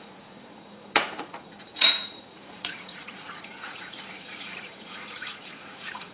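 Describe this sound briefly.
Tomatoes and spices sizzling in a hot frying pan.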